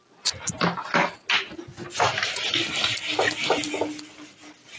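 Whiteboard being wiped with a duster: repeated rubbing strokes across the board's surface.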